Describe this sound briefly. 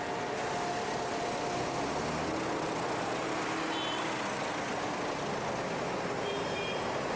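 Farm tractors' diesel engines running steadily as a procession of tractors drives past one after another.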